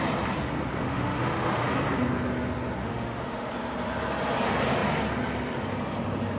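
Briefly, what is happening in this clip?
City street traffic: car and bus engines running with a steady low hum, the noise swelling and fading a few times as vehicles move past.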